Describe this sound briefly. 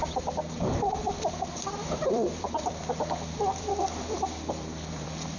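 Free-range chickens clucking in several short bouts of quick, pulsed calls, over a steady low hum.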